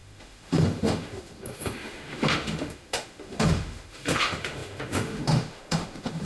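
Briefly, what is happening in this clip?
A door being handled in a small hallway.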